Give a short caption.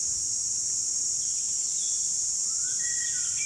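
Steady high-pitched insect drone, with birds chirping on and off over it.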